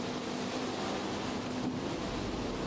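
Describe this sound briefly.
Beam trawler's machinery running aboard: a steady engine drone with a constant hum and a continuous rattle.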